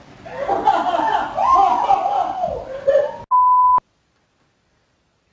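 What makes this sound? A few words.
voices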